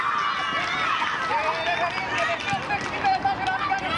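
Several high-pitched young voices shouting and calling out at once on a football pitch, overlapping with a general hubbub of players and onlookers.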